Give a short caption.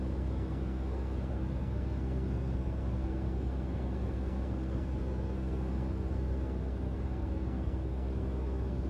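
Robin DR400 light aircraft's piston engine and propeller droning steadily in cruise, heard inside the cabin.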